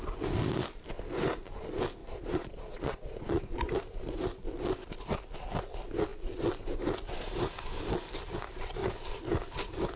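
Close-up crunching and chewing of mouthfuls of frozen, crushed purple ice, a rapid run of crisp crunches several times a second, with a metal spoon scraping through the ice.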